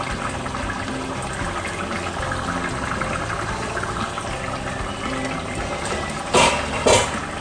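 Beef curry bubbling steadily as it boils in an open pot. About two-thirds of the way through come two sharp knocks about half a second apart, then a couple of fainter ones.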